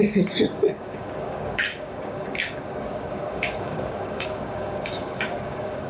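Electric kettle heating toward the boil with a steady rumbling hiss, and about seven short ticks or clicks at irregular intervals.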